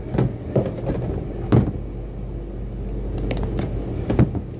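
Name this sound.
carrot scraping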